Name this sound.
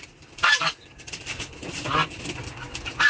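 chicken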